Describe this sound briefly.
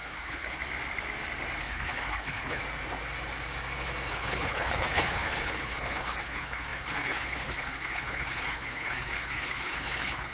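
GM 6.5-litre turbo diesel in an International Scout II pulling under way, heard from inside the cab. Its note steps as the driver works through the NV4500 five-speed's gears.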